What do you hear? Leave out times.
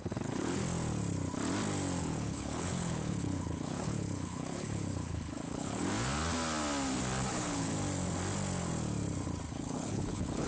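Derbi Senda 125 Baja's single-cylinder engine through a GPR aftermarket exhaust.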